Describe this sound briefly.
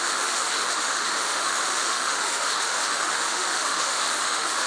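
Heavy rain falling steadily onto wet stone paving slabs and garden plants.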